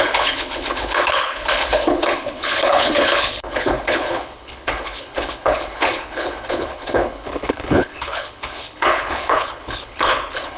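Silicone pastry brush dabbing and scraping margarine around the inside of a metal tube cake pan: a quick, irregular run of light taps and scrapes on the metal, with a short lull about two-thirds of the way through before a few sharper taps.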